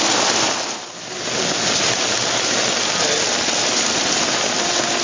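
Heavy rain pouring down, a loud steady hiss that dips briefly about half a second in.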